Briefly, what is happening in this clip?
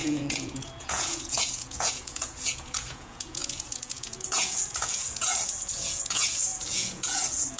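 Metal spoon stirring dry whole spices in a hammered metal kadai as they roast: irregular scraping and clinking of the spoon against the pan, with the seeds rattling.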